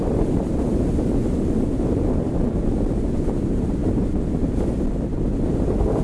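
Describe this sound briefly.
Loud, steady wind buffeting the microphone of a camera mounted outside a moving car, a continuous low rumble with no break.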